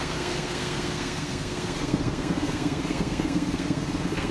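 A car ferry's engine running under load while its propeller churns the water beside the pier. About halfway through it grows louder and rougher, with a throbbing low rumble.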